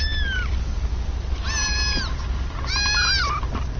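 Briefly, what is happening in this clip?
Two-week-old Siamese kittens mewing faintly: about ten short, high-pitched mews scattered through, each rising and falling in pitch.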